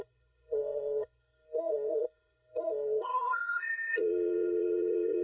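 Telephone line tones heard through the handset after the call is cut off: four short, low busy-tone beeps about a second apart, then three quick rising tones and a steady continuous tone.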